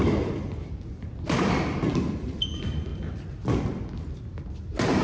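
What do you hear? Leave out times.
Badminton rally in an echoing gym hall.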